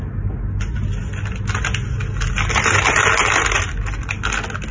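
Metal spoon clinking and scraping against ceramic tableware during a meal, a run of light clicks that is busiest around the middle.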